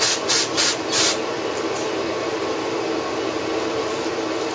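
Aerosol carburetor cleaner sprayed into a small-engine carburetor in five quick hissing bursts in the first second and a half, then a few faint short spritzes, blowing debris out of the jet passages. A steady low hum runs underneath.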